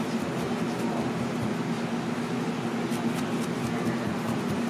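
Steady low mechanical hum with a constant tone, like an engine or generator running, under a haze of street noise, with a few faint clicks.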